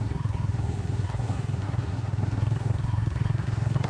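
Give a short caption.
A vehicle running steadily.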